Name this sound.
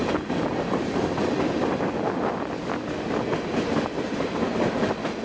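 freight train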